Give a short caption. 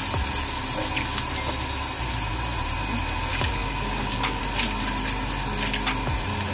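Diced onions sizzling in hot oil in a wok as they are stirred with a plastic spatula, with scattered small crackles over a steady low hum.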